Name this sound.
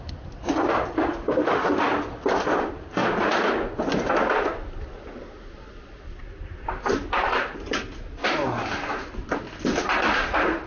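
footsteps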